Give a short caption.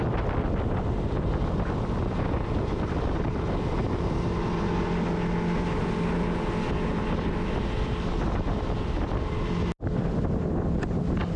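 Wind buffeting a microphone on an open boat over the steady hum of a boat motor.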